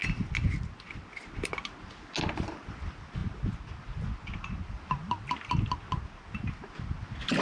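Cocktail-making handling: a glass bottle's cap twisted off with a few sharp clicks, then triple sec poured from the bottle into a metal jigger, with a short quick run of small blips about five seconds in and light knocks of glass and metal.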